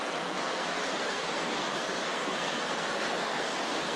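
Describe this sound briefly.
Steady rushing of a clear stream running over a stony riffle.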